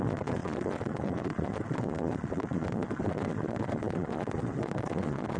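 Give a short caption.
Wind buffeting the microphone, with the pool's water moving and splashing beneath it.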